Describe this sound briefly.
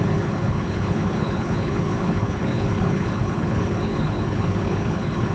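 Hotpoint 9310A tumble dryer running, its drum turning: a steady hum with a faint high whine above it.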